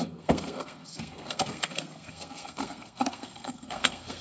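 Irregular knocks and clicks over a low steady hum, with a louder knock at the start and another about half a second in.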